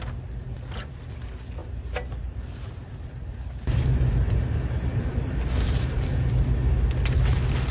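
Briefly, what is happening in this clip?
Crickets chirping in a steady high trill, with a few light clicks and rustles among the plants.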